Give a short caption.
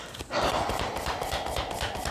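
A deck of tarot cards shuffled by hand. A soft rustle of cards comes first.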